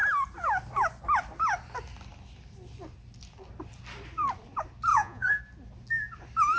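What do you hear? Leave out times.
Vizsla puppies about two weeks old whimpering in many short, quick calls that slide up and down in pitch, sometimes several at once.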